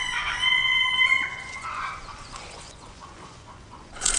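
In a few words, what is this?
rooster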